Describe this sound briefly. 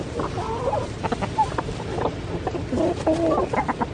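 A flock of chickens clucking as they forage in grass: scattered short clucks and a few drawn-out calls.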